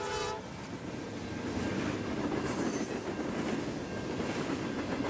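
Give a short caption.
Canadian National freight train.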